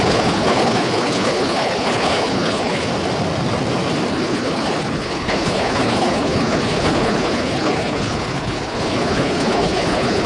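Steady, loud rushing roar of the single Raptor methane engine firing on SpaceX's Starship SN5 prototype in flight, easing off briefly near the end.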